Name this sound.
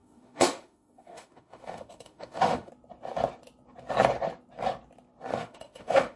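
kitchen knife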